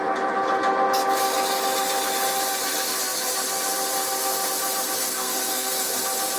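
Metal lathe running with a steady whine of several tones as a stepped cone pulley spins in its chuck. About half a second in, a loud, even rubbing hiss starts as rust is rubbed off the spinning pulley by hand.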